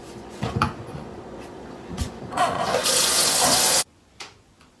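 Kitchen faucet running into the sink for dishwashing, with a few knocks; the water comes on strong about three seconds in, then cuts off suddenly.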